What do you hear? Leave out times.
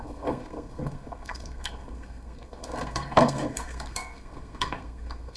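Mukbang eating sounds: a spoon and chopsticks tapping and scraping against ceramic bowls in scattered clicks, with soft chewing.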